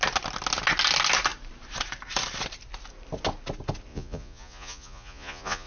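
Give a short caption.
Oracle cards being shuffled by hand, a run of quick soft card slides and taps.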